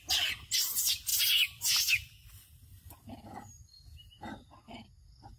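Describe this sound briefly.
Young macaques scuffling in leafy undergrowth.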